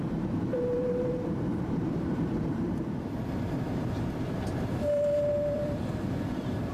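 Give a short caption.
Airliner cabin seatbelt-sign chimes.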